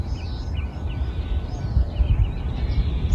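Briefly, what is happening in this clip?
Outdoor ambience of many small birds chirping and calling in short, scattered notes, over an uneven, gusty low rumble of wind on the microphone.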